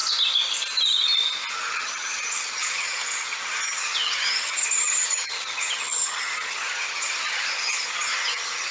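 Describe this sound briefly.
Outdoor ambience of birds calling and chirping, several short calls with quick falling sweeps scattered through it, over a steady background hiss.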